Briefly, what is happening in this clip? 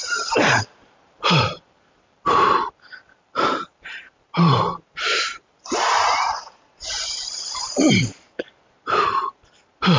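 A man breathing hard under the strain of barbell back squats.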